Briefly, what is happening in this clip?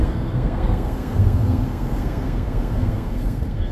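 Toronto subway train (TTC Line 1) running, heard from inside the car: a steady loud rumble of wheels on the rails and the car's running gear, with occasional knocks.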